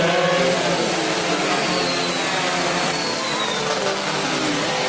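A pack of two-stroke underbone race motorcycles running at high revs, several engines overlapping, their pitches rising and falling as the bikes accelerate and shift.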